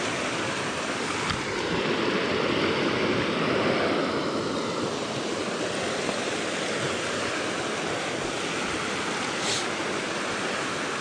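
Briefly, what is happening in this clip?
Small stream's water rushing over rocks in a steady hiss.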